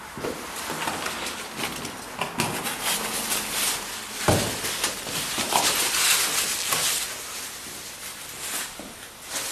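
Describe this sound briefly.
Foam and plastic packaging wrap rustling and crinkling, with cardboard scuffing, as steel cabinet panels are lifted out of their box. A few short knocks of the sheet-metal panels come through.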